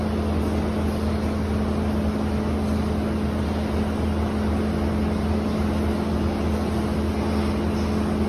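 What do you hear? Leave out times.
Steady ambient hum of a Taiwanese apartment lane: a constant low mechanical drone with a steady pitched tone in it, over a soft even hiss, unchanging throughout.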